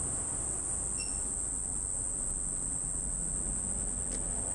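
Steady high-pitched chirring of insects, an unbroken insect chorus.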